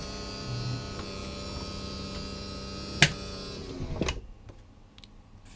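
A motorhome's bedroom slide-out motor humming steadily as it drives the slide room out. A sharp click comes about three seconds in. Near four seconds the motor winds down in pitch and stops with a clunk as the slide reaches the end of its travel.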